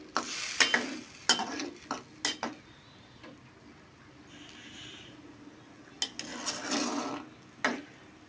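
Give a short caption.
Metal spatula stirring and scraping through simmering tauco sauce in a wok.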